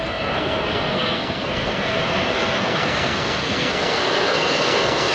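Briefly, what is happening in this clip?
Boeing 777 airliner's twin jet engines on final approach: a rushing roar with a steady whine that swells as the aircraft passes close, sinks a little in pitch.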